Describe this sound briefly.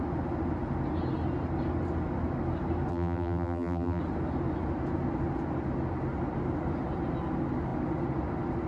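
Steady low drone of cabin noise inside a Boeing 737-800 airliner, from its engines and the airflow past the fuselage, heard from a window seat near the front.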